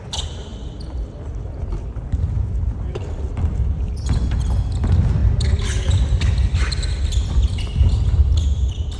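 Basketball game sounds on a hardwood gym floor: a ball bouncing, sneakers squeaking in short high chirps, and players' running footsteps, echoing in the hall.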